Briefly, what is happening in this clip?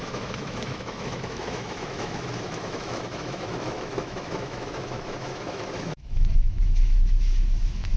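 Vehicle and road noise.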